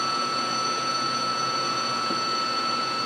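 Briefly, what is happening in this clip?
Steady whine of aircraft turbine engines: several high, unchanging tones over a rushing noise.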